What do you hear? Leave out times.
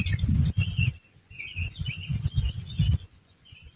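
Small birds chirping on and off, with a steady high hiss beneath.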